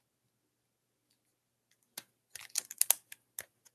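Typing on a computer keyboard: a run of irregular, fairly quiet keystrokes starting about two seconds in.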